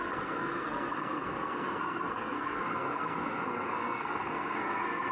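O gauge model GWR streamlined diesel railcar running along the track, giving a steady mechanical drone with a continuous hum.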